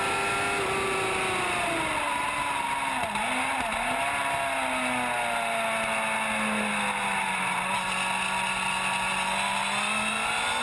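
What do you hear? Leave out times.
Race motorcycle engine heard from onboard, screaming at high revs, its pitch falling as the bike brakes and changes down for corners and climbing again as it accelerates out, with brief dips at each gear change. Heavy wind rush runs under it throughout.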